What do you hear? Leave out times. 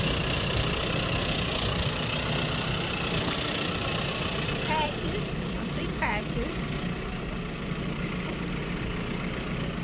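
Vehicle engine running steadily at low speed, heard from inside the cab.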